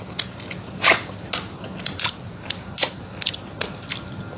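Close-up eating sounds of someone eating fish-head curry with his fingers: an irregular string of sharp, wet mouth smacks and clicks from chewing and licking his fingers.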